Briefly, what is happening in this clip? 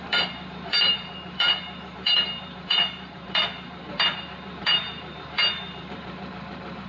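Steel hammer blows ringing on a steel bar held against the pin joint of a Hitachi Zaxis 135 excavator's boom.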